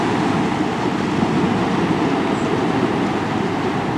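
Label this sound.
surf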